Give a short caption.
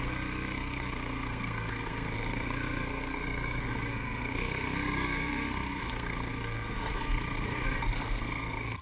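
ATV engine running while riding.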